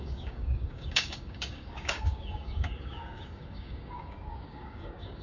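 A few sharp plastic clicks from the lever mechanism of a LEGO-brick Winchester 1887 model as it is worked: one about a second in, then a quick cluster shortly after. Faint birds chirp in the background.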